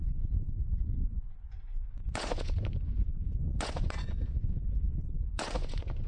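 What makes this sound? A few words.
rifle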